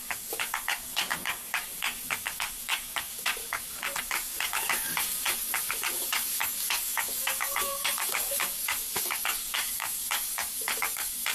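Wooden spatula knocking and scraping against a nonstick kadai while vegetables are stir-fried, a rapid irregular clatter of several clicks a second over a faint sizzle.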